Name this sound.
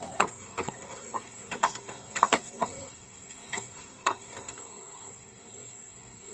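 steel dishes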